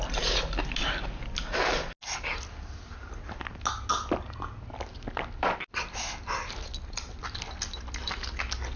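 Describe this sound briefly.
Close-miked eating sounds: a person chewing and lip-smacking on a mouthful of mutton curry and rice.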